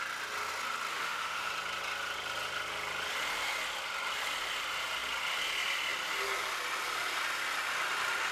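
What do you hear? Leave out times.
Corded reciprocating saw cutting through a car's sheet-steel front panel, running steadily.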